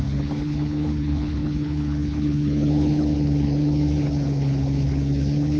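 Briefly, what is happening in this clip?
Jet ski engine running at a steady speed, heard close up, with the rush of water.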